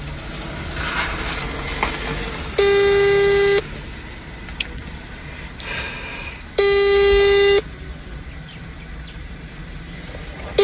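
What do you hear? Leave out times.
Ringback tone from a mobile phone on speaker while an outgoing call rings unanswered.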